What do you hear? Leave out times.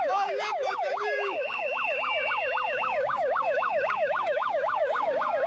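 Handheld megaphone's built-in siren sounding continuously in a fast warbling yelp.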